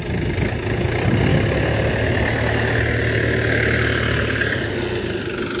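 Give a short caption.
Mahindra tractor diesel engines running under load while pulling a peanut seed drill.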